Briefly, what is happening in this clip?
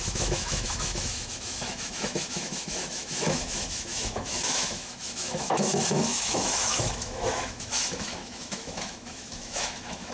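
Close rubbing and scraping at a kitchen counter right beside the microphone, with irregular knocks and clinks of kitchen prep.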